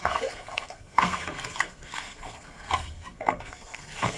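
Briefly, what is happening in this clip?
Spoon and hand stirring salt into water in a plastic basin, with irregular scrapes, clicks and swishes of water, as brine is mixed for preserving lemons.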